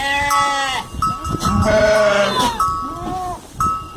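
Goats in a pen bleating: several calls one after another, the loudest about two seconds in and a shorter one a little after three seconds.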